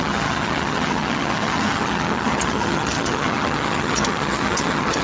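Steady rumble and hum from a standing ET4A electric multiple unit at a platform, with a few faint high clicks in the second half.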